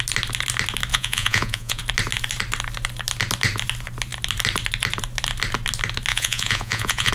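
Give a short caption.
Continuous fast typing on a Mode 80 mechanical keyboard with an FR4 plate, bottom foam only, lubed Mauve switches with TX films and GMK Olive keycaps: a steady, dense stream of key clicks.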